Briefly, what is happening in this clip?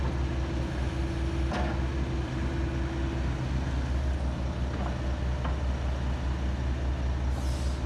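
2016 Hitachi ZX85USB-5A midi excavator's diesel engine running steadily while the boom, arm and bucket are worked.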